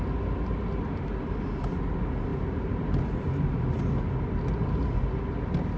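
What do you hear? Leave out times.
Car cabin noise while driving.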